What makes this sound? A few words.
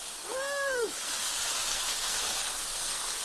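waterfall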